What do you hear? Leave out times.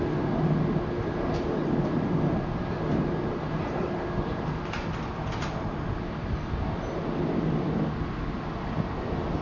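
Kintetsu 23000 series Ise-Shima Liner electric train standing at the platform.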